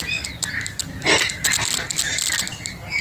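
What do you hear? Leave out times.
Leafy plant seedlings being handled: irregular rustling and crackling of leaves and stems as bunches are picked up and dropped into styrofoam boxes.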